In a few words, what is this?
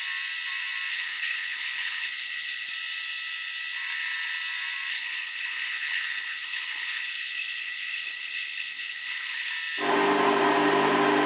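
lathe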